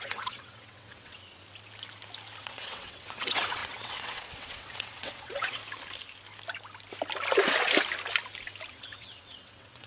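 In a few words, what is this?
water splashing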